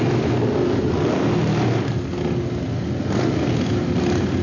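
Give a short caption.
Motorcycle engines running steadily, a dense low rumble with no rise or fall in revs.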